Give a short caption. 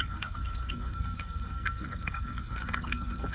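Kitten suckling milk from a feeding-bottle teat: quiet, quick wet clicks and smacks that come in clusters. A faint steady high tone runs underneath.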